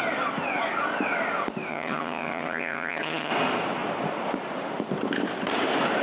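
Dense crackling of many fireworks and firecrackers going off at once, with sharper single bangs about one and a half, three and five and a half seconds in. A repeated falling whistle-like tone sounds over the top through the first half.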